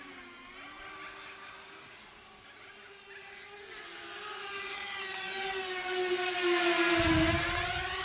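Walkera F210 racing quadcopter's motors and propellers whining in flight, the pitch wavering as the throttle changes. The whine swells as the quad closes in and passes about seven seconds in, its pitch dipping as it goes by, with a brief low rush of air.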